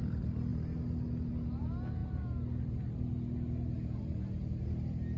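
Several rally car engines idling together, a steady low engine drone with no revving. A faint tone rises and falls briefly about one and a half seconds in.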